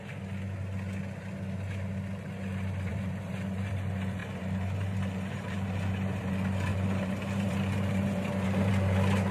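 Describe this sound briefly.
Engines running steadily.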